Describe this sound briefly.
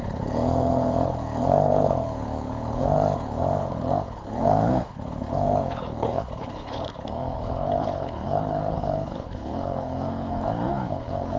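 Dirt bike engine heard from the rider's helmet, revving up and down over and over as the bike climbs a steep, rocky trail.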